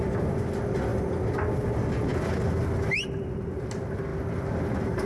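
Hydraulic timber loader crane and its machinery running with a steady hum over a low rumble. A short rising whistle sounds a little over two and a half seconds in.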